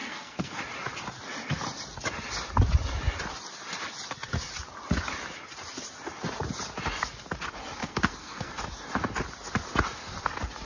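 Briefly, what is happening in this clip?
Footsteps on a snow-covered mountain trail: a run of irregular short crunches and scuffs as a hiker walks along the path.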